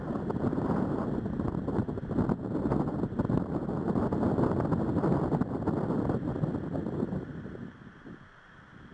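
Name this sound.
wind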